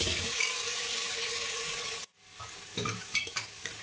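Potatoes frying with cumin in hot oil in a pressure cooker, a loud steady sizzle. After a sudden cut about two seconds in, the sizzle is quieter, with a spoon scraping and clicking against the pot as the potatoes are stirred.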